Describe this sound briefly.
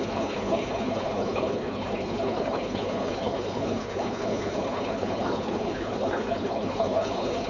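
Steady electrical hum with a constant watery rush, typical of running aquarium equipment such as an air pump and filter.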